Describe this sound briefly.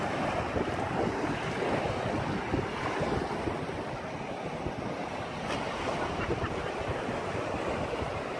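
Small ocean waves breaking and washing up over a sandy shore in a steady, continuous wash, with wind buffeting the microphone.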